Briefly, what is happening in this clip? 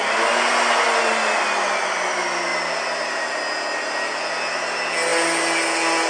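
Table-mounted router starting up with a rising whine and running steadily.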